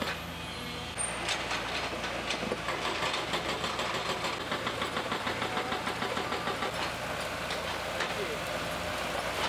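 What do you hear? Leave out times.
Diesel engines of earthmoving machinery such as an excavator and tractors running at a roadworks site.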